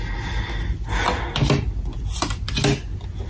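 A few light taps and clicks of tarot cards being drawn and laid down on a table, the clearest about two and a half seconds in.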